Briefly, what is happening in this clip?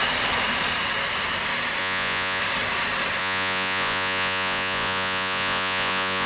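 Oster countertop blender running on a load of ice cubes and smoothie ingredients.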